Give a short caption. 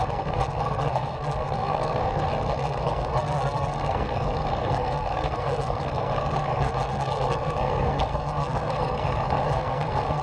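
Steady, unbroken running noise of the small vehicle carrying the camera as it rolls along a concrete path.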